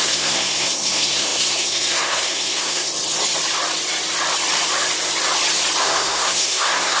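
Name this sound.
pressure washer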